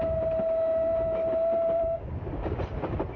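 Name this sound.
steam whistle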